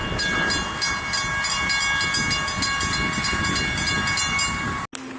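Railroad grade-crossing bell ringing rapidly as the crossing gates rise after the train has passed, over a low rumble. It cuts off sharply about four and a half seconds in.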